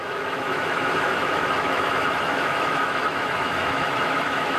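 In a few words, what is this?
metal lathe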